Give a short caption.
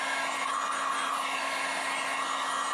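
Electric heat gun blowing hot air steadily, set to full heat to shrink window tint film onto a curved rear window. Its motor gives a constant hum under the airflow hiss, with a few brief louder swishes.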